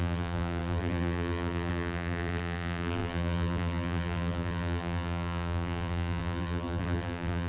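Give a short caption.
Motorcycle engine running at road speed through a series of bends.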